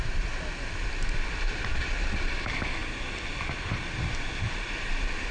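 Steady ocean surf and wind noise on the camera's microphone, with a few faint clicks in the middle.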